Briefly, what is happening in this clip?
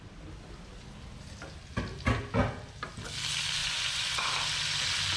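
Tomato, pineapple and garlic sizzling in hot oil in a wok while a wooden spatula stirs them. A few knocks come first.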